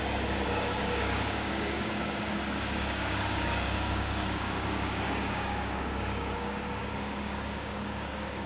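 Engine of a small work vehicle running steadily as it drives away, slowly fading.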